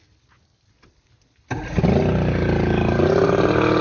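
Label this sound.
outboard motor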